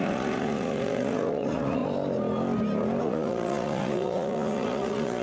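ATV engine revving hard as the big lugged mud tires spin and churn through deep mud and water. The revs sag just after the start and again about two and a half seconds in, then climb back and hold high.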